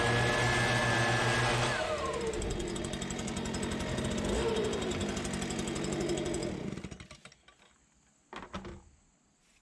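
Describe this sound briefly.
Stihl handheld leaf blower starts and revs up.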